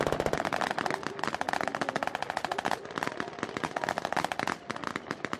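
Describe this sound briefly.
Type 87 reconnaissance vehicle's coaxial 7.62 mm machine gun firing blanks in long rapid bursts.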